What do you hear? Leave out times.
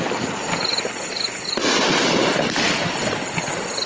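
Magnus 'Chain Reaction' 12-shot, 500-gram firework cake firing.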